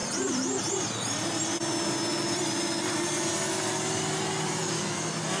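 Parrot Anafi quadcopter's propellers whining in flight, heard from the ground. A steady hum with a high whine above it; the pitch wavers up and down briefly about half a second in as the motors change speed, then holds steady.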